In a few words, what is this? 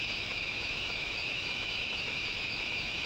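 insects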